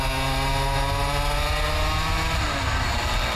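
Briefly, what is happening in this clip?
Onboard sound of a 125 cc two-stroke kart engine under racing load, its revs climbing steadily through each short straight and dropping back as the driver lifts for the bends, several times over.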